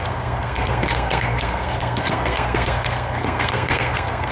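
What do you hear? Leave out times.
A deck of tarot cards being shuffled by hand, the cards flicking and slapping against each other in quick, irregular clicks, over a steady low hum.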